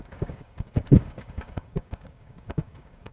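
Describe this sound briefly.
A few scattered, soft clicks and taps at uneven intervals.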